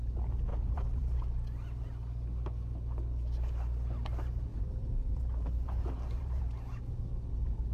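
Headboat engine running with a steady low rumble, with scattered small clicks of fishing tackle and one sharper click about halfway through.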